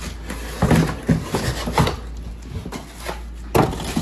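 Cardboard packaging knocking and plastic wrap rustling as a plastic-wrapped cooking pot is lifted out of its box. A few sharp knocks, the loudest about a second in and again near the end.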